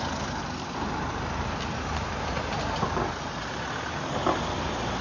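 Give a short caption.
Steady street traffic noise: a low rumble of vehicles on a nearby road.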